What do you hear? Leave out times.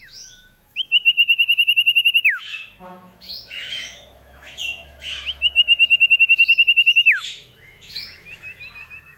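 Common iora (cipoh/sirtu) singing.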